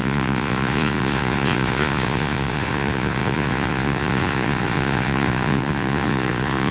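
Loaded dump truck driving slowly over dirt, its diesel engine running steadily.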